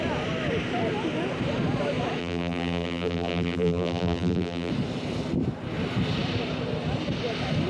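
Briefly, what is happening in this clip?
Small radio-controlled model airplane's motor and propeller, a steady hum from overhead.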